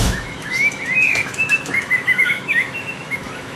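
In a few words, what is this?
car door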